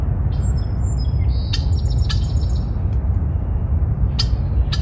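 Small birds calling: a few high, thin, steady whistles, then a quick run of short notes, with about four sharp chip notes spread through, over a steady low rumble.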